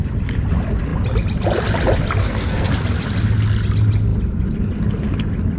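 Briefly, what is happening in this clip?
Small harbour waves lapping and sloshing against a stone seawall.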